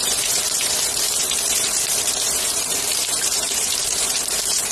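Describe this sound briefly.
Light rain falling: a steady high hiss scattered with many small drop ticks.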